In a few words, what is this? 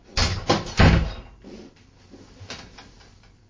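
door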